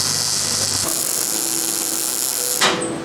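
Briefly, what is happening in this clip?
Electric arc welding on a cast-iron exhaust manifold, most likely welding a nut onto a seized, broken-off bolt to get it out.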